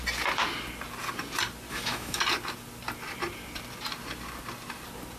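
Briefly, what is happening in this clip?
Handling noise as the cover is fitted back onto a small rotisserie motor housing: irregular clicks, scrapes and light knocks.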